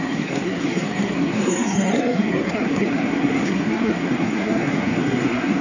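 Automatic car wash machinery running, a steady low mechanical noise with water spray, heard through a window. A brief high squeak rises about one and a half seconds in.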